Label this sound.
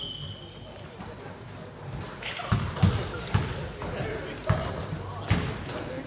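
buzzer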